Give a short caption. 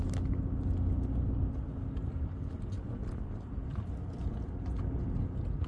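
A dog chewing and licking at a hand-fed treat, with a few sharp crunches and clicks, over a steady low rumble and faint hum.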